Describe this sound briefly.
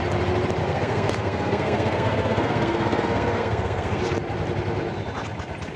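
Busy street traffic with a steady low rumble of engines.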